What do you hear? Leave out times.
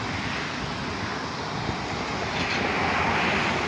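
Wind rushing and buffeting the microphone ahead of a thunderstorm's shelf cloud.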